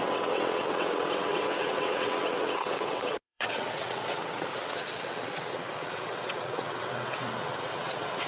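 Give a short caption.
A steady, high insect chorus with a regular wavering pulse runs throughout.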